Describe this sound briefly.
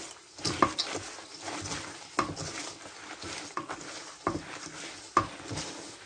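Gloved hands squishing and kneading a thick, lumpy batter of brown sugar, flour, chopped pecans, butter and egg in a bowl: wet squelching with irregular soft slaps and knocks.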